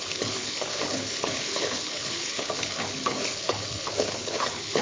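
Egg and grated bottle gourd bhurji sizzling as it is fried in a stainless steel kadai, with a steady hiss. A wooden spatula stirs it, scraping and tapping against the pan several times a second.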